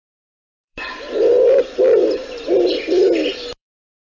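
A pigeon cooing: a run of about four low coos that starts abruptly about a second in and cuts off suddenly near the end.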